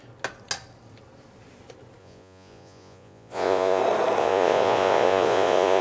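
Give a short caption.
Two light clinks.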